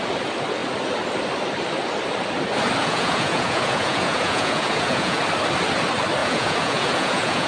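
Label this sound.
river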